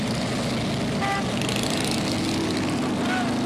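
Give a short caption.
A steady stream of cruiser and touring motorcycles passing close by, their engines running loudly and continuously, with a few rising revs as bikes go past.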